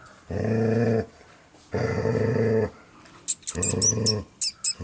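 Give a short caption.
A dog growling in four long, low growls with short pauses between them, the sound of an angry dog.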